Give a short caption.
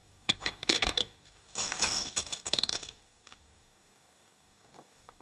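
Glass pharmacy jars of vitamin pills being handled: short clinks, clicks and rattles as jars are picked up, opened and set down on the table and pills are shaken out, in irregular bursts with pauses between.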